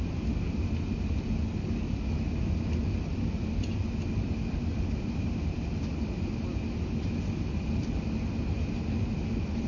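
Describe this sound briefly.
Steady low rumble of an Airbus A380's engines and airflow heard inside the cabin during the descent to land.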